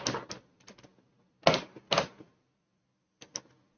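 Computer keyboard keys pressed in scattered clacks: a few quick ones at the start, two louder ones about two seconds in, and a short cluster near the end.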